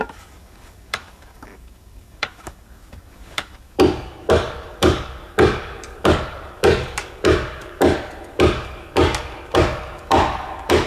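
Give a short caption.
A hatchet striking, fixing wooden roof battens onto the rafters of a timber-frame roof.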